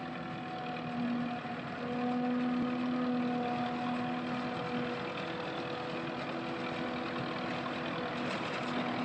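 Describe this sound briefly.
Claas self-propelled forage harvester chopping standing maize, with a tractor pulling the silage trailer alongside: a loud, steady machine drone made of several held tones.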